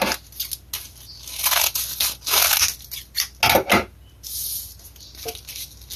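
A foil-lined plastic mailer bag being opened: several short strokes of crinkling and tearing plastic, about a second apart, the loudest near the middle.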